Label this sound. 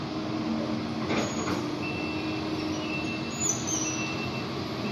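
reversing alarm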